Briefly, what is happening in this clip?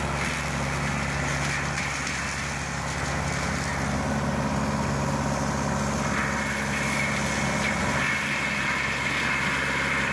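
Lamtrac LTR6125 tracked carrier's diesel engine running steadily under load while its Denis Cimaf 180D disc mulching head spins, grinding into brush and small trees.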